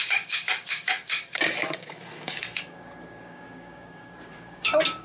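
Kitchenware clinking: a quick, even run of about a dozen sharp knocks of utensils on dishes, about five a second, then a couple more and a short cluster of clinks near the end.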